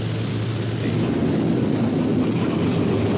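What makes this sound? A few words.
airplane engine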